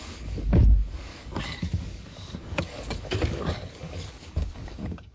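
Knocks and clatter of camp gear being handled during cleanup, with one heavy thump about half a second in, then a string of lighter irregular knocks.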